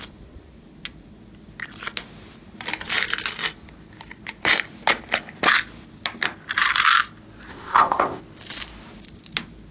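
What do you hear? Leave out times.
Slime ASMR handling: sharp plastic clicks and short scraping rasps as plastic pencil-shaped containers and small plastic flower beads are handled over a tray of slime.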